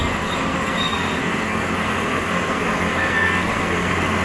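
Heavy diesel machinery running steadily at idle, an even low drone, with a few brief high squeaks over it.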